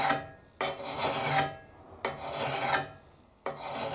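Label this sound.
file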